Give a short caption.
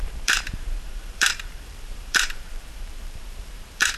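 WE gas-blowback open-bolt M4 airsoft rifle firing.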